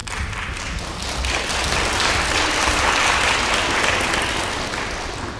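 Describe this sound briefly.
Audience applauding.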